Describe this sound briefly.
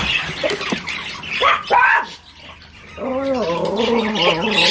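Yorkshire terriers giving short, high yaps now and then.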